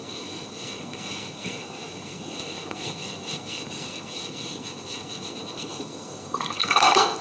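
The rear end of a paintbrush handle is scraping and rubbing over wet watercolour paper in faint, repeated short strokes. About six seconds in there is a brief, louder clatter of sharp knocks.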